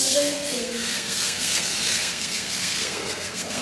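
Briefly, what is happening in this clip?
Rapid back-and-forth rubbing strokes on a hard surface.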